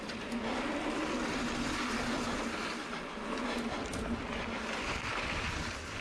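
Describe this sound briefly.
Mountain bike riding down a dirt singletrack: tyres on dirt and rock, chain and frame rattle, and wind on the helmet camera.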